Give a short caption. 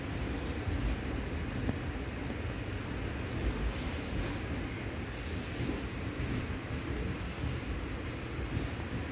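Indian Railways passenger train running through a station, heard from on board: a steady rumble of wheels on the rails and carriage noise.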